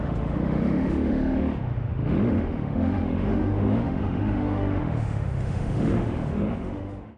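Motocross bike engine at full race pace, its pitch climbing and dropping again and again as the rider opens and shuts the throttle and shifts. It is heard from a helmet-mounted camera, and it cuts off suddenly just before the end.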